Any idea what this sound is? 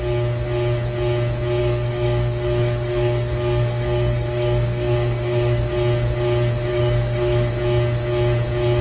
Soundscapes > Indoors
My Room Ambience
My loud room at home, recorded using my iPhone 13. There's the hum of my fan, as well as other general humming. I think I was stoned when I recorded this because I felt like my room was really loud, and wanted to see if it still sounded loud when I was not high. It does.
ambience, fan, general-noise, room-tone